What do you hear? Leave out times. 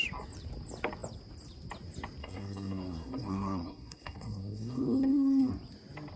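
Young Nelore and Aberdeen-cross bull calves in a corral.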